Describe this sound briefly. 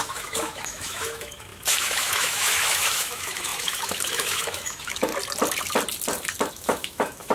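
Hands washing leafy greens in a basin of water: bouts of splashing and dripping with sharp little slaps of water.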